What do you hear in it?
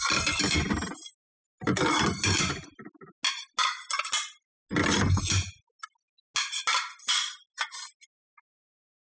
Sound effects > Objects / House appliances
porcelain-plates-stacking
Plates clicking as they’re stacked. Recorded with Zoom H6 and SGH-6 Shotgun mic capsule.
kitchen, plate, porcelain, sliding